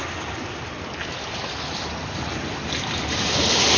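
Wind buffeting the microphone over choppy water lapping below, a steady rushing noise with a low rumble that swells louder in the last second or so.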